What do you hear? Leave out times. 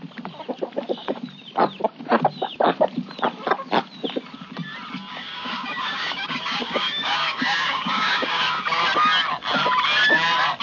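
Chickens clucking.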